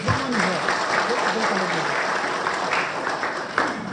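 Audience applauding, with a man's voice heard over the clapping; the applause dies away near the end.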